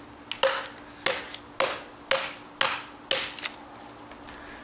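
Estwing hatchet chopping into a large log: six sharp strikes about half a second apart, finishing off the cut, then the chopping stops.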